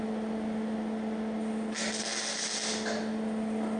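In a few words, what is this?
MIG welder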